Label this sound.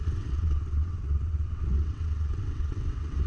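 ATV engine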